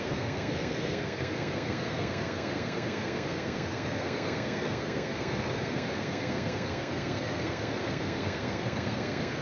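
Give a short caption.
Rushing water of a whitewater river running over rocks: a steady roar with no break.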